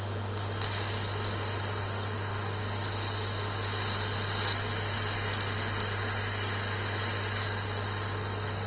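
EWM microplasma welder and torch running a low-current arc: a steady low hum with a faint airy hiss above it.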